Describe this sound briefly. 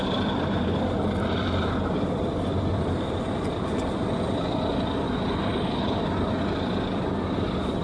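A steady low rumble from a Japan Coast Guard patrol vessel's engines as the ship moves by.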